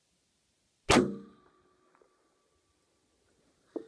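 A single .300 WSM rifle shot about a second in, sudden and loud, with a faint steady ringing tone trailing off over the next two and a half seconds. Near the end comes a much fainter, sharp clang, the bullet's hit on the AR500 steel plate at 700 yards carrying back.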